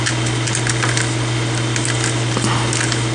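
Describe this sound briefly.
A 3x3 Rubik's cube being turned by hand through a move sequence.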